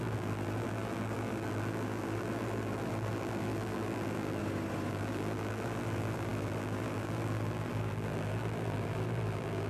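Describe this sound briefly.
Sonalika 60 RX tractor's diesel engine running steadily as the tractor drives across a field, heard close up from the driver's seat.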